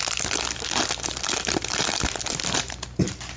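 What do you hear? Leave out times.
Foil wrapper of a Magic: The Gathering booster pack being torn open and crinkled.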